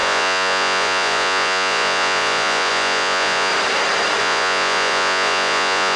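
Steady rush of air and systems noise on the flight deck of an Airbus A340-300 in descent, with a few faint steady whines under it.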